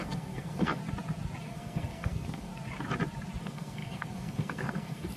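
Young macaques scuffling and wrestling on stone blocks: scattered light taps and scrapes, with a sharper tap about half a second in and a brief high squeak near the end, over a steady low background hum.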